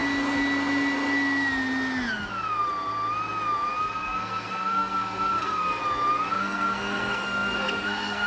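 Electric home meat grinder running: a steady high motor whine that drops in pitch about two seconds in, as meat reaches the plate and the motor takes the load, then wavers while it grinds the meat through.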